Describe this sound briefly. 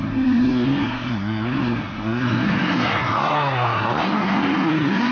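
Motocross dirt bike engine revving hard and easing off over and over as it is ridden around the track, its pitch rising and falling, with a few brief drops where the throttle shuts.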